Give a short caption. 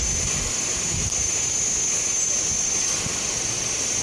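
Insects chirring in a steady high-pitched drone, over an uneven low rumble.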